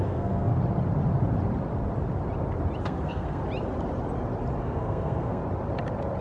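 Steady outdoor background rumble with a few faint, short high chirps, a cluster about two and a half seconds in and another near the end.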